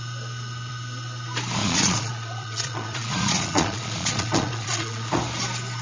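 Motor of a high-speed industrial sewing machine humming steadily, joined from about one and a half seconds in by irregular sharp clicks and short bursts of machine noise.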